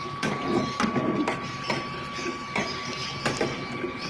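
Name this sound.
spatula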